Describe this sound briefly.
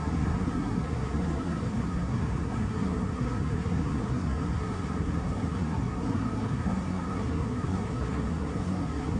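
Steady cabin noise of an Airbus A320ceo in flight on approach, heard over the wing.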